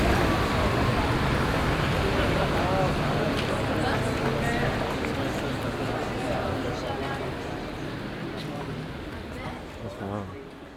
steps on the pavement, a losse metall plate and the church evening bells in the distance
soundmap d - social ambiences and topographic field recordings